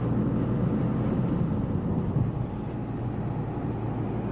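A car driving at steady speed, heard from inside the cabin: an even, low engine and road rumble.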